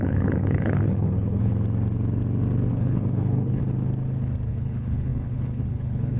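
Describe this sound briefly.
Harley-Davidson touring motorcycle's V-twin engine running steadily while the bike cruises along a road, with wind noise.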